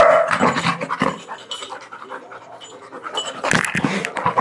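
Two Labrador retrievers panting and scuffling in rough play, with a loud burst right at the start and more scuffling noises near the end.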